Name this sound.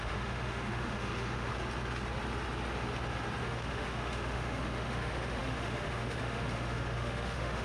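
truck engine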